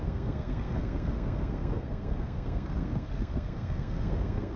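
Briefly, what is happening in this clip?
Paramotor engine and propeller running steadily in flight, a continuous drone mixed with rushing air on the microphone.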